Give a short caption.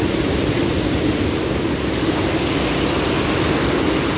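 Ocean surf breaking and washing up a sandy beach in a steady rush, with wind buffeting the microphone.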